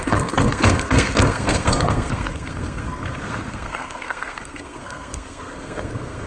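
Mountain bike rattling over a metal-grating bridge, a fast run of sharp knocks for about two seconds, then the quieter rolling of tyres on a dirt trail.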